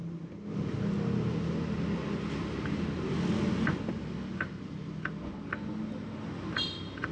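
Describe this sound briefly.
A motor vehicle engine running close by, a steady low hum.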